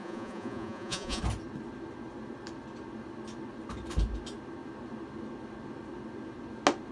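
Steady low room hum with a few scattered offscreen knocks and bumps: a short cluster about a second in, a dull thump about four seconds in, and one sharp click near the end.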